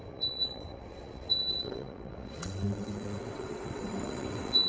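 Philips induction cooktop beeping as its touch controls are pressed: three short high beeps, the last near the end. Midway there is a click, and the hob starts heating with a faint steady high whine and a low hum.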